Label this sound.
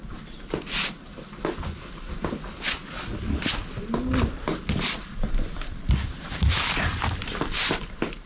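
broom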